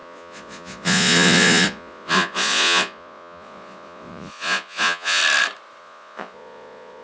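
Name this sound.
impact driver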